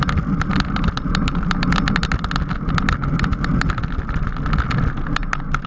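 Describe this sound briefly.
Steady wind rush and road noise from a road bicycle ridden at speed, dotted with frequent crackling clicks.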